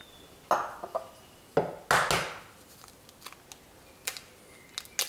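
A few light knocks and taps, the loudest about two seconds in with a brief metallic ring: an egg being cracked against the rim of a stainless steel mixing bowl.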